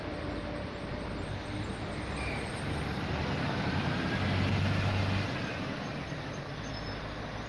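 Trenitalia regional electric multiple unit rolling past: steady rumble of wheels on rail, swelling around the middle, with a faint whine rising and falling.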